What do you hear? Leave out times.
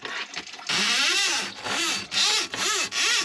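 Water sloshing and gurgling in a blocked kitchen sink drain.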